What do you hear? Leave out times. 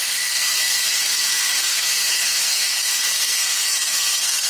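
Handheld electric air duster running at full speed, blowing air over a laptop logic board to cool it: a loud steady rush of air with a steady high motor whine.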